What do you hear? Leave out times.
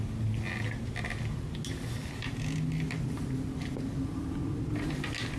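Plastic clicks and light rattles of toy train cars being handled and turned over in the hands: a Lionel John Deere set's tank car and container flatcar, with their plastic wheels, trucks and couplers.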